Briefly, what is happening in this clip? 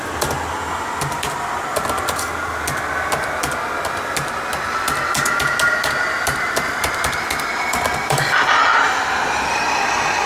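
Irregular clicking of keys being typed on a laptop keyboard.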